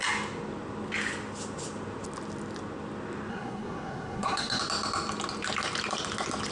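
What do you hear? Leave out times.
Kitchen utensil sounds: scattered clinks and scrapes.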